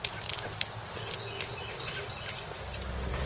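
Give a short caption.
Hoofbeats of a yearling Quarter Horse moving loose on sand footing: a quick, irregular run of light strikes.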